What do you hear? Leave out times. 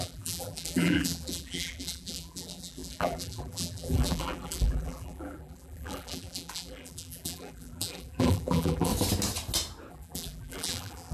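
A dog making short, irregular vocal sounds while playfully mouthing and tussling with a person's hand, amid rustling and clicking of handling on a blanket.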